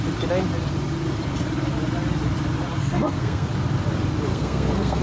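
Steady low hum of an idling engine, with faint voices talking in the background.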